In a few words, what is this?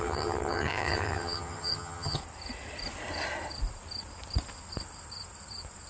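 cricket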